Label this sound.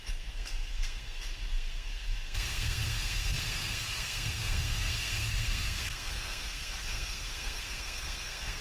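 waterfall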